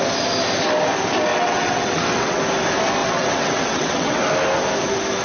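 Brewery keg line running: a steady machine din with hissing steam and faint held tones.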